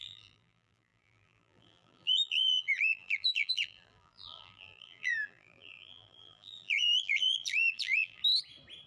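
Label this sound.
magpie-robin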